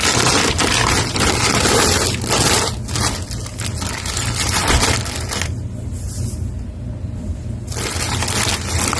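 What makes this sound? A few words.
plastic packaging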